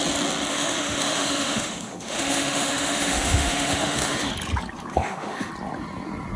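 Boat motor running with a steady hum under a wash of noise. The hum breaks off briefly, then stops about four and a half seconds in.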